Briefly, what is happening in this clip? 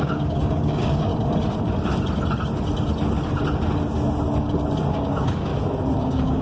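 Interior sound of a NABI 45C-LFW transit bus under way: its Cummins Westport ISL G natural-gas engine and Allison B400R transmission running steadily under road noise, with no HVAC fans.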